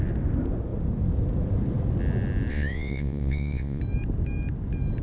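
Paragliding variometer beeping: a held tone near the start and again about two and a half seconds in, then short beeps about two a second, rising a little in pitch, the signal that the glider is climbing in lift. Heavy wind noise on the microphone from flight runs underneath and is the loudest sound.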